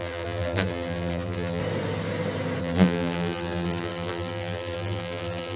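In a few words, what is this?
air fryer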